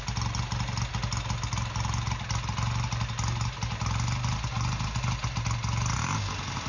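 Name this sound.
motorcycle engine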